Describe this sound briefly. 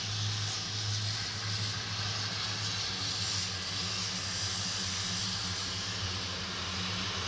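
Twin turboprop engines of a Jetstream 41 running steadily as the airliner taxis after landing.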